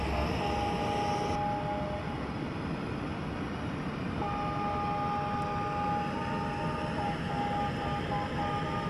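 Hose-fed gas blowtorch burning with a steady, loud rushing noise, with a few steady high tones over it.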